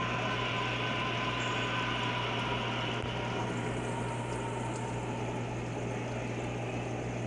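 Aquarium filter running: steady water bubbling and trickling over a constant low hum, with one sharp click about three seconds in.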